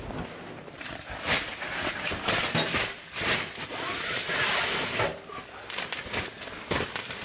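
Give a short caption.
Handling noise as a small sheet-metal Caminus S tent stove is carried and set down: crunching and rustling with repeated knocks and clunks of the metal stove.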